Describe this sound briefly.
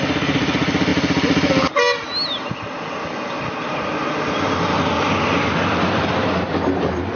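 Road vehicles passing close by.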